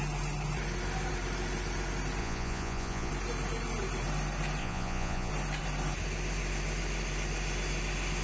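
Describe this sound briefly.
Diesel engine of a JCB 215 LC tracked excavator idling steadily with a deep hum.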